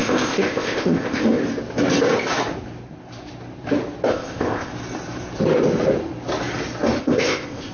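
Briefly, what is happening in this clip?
Dishes, pots and utensils clattering and clinking at a kitchen sink in irregular bursts.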